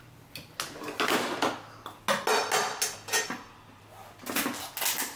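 Eating sounds from shellfish being pulled apart by hand: sharp cracks, clicks and clatter of lobster and crab shells and utensils, in several quick runs with short pauses between.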